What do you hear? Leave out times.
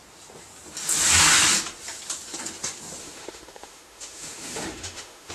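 A door being opened.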